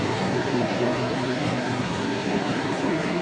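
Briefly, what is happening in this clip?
Freight train passing.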